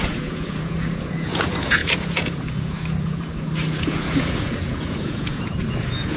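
A few sharp clicks from a spinning fishing reel being handled just after a cast, over a steady high-pitched insect drone.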